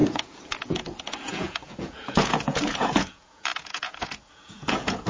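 Handling noise: an irregular string of clicks, knocks and rattles as the camera is picked up and turned around, easing off briefly in the middle.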